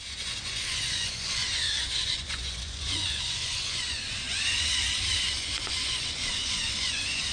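LEGO Mindstorms NXT servo motors and gear trains whining as the Off-Roader robot drives over rough ground, the whine wavering up and down with the load, with a few sharp clicks.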